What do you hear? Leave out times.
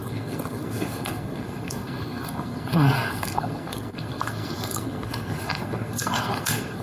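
Close-miked mouth sounds of a person biting and chewing a fatty piece of ribeye steak: scattered wet smacks and clicks.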